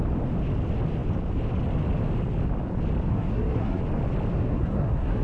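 Strong wind from a close, dust-laden tornado buffeting the camera's microphone: a loud, steady low rush with no break.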